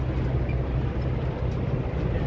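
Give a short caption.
Bus engine and road noise heard from inside the passenger cabin while driving: a steady low hum whose pitch shifts a little a few times, with passengers talking over it.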